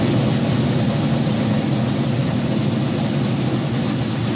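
Several side drums playing a loud, steady, continuous roll together, easing slightly near the end.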